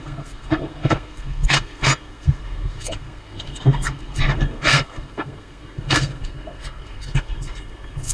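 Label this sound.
metal parts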